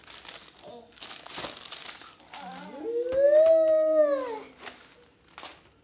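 Plastic wrapping crinkling as it is pulled off a YouTube Silver Play Button plaque. About three seconds in comes one long high call that rises and then falls.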